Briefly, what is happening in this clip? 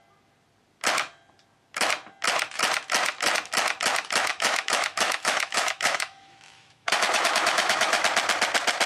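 Tokyo Marui airsoft submachine gun firing BBs at a target.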